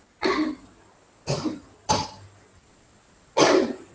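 A person coughing: four short, separate coughs spread unevenly over a few seconds.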